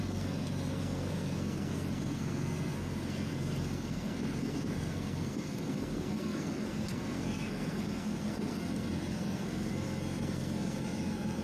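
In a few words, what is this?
bus engine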